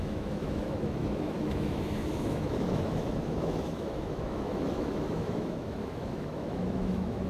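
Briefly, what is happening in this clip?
Motorboat engines running hard through rough inlet water, a steady low drone under the rush of breaking waves and spray, with wind buffeting the microphone.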